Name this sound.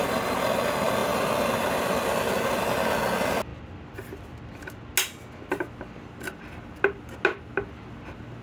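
gas torch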